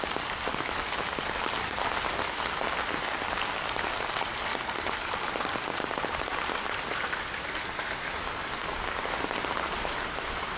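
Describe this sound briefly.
Steady rain falling close to the microphone, a constant hiss with many sharp individual drop hits.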